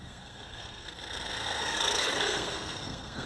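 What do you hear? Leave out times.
Small electric RC tractor (WLtoys P949) driving fast across asphalt.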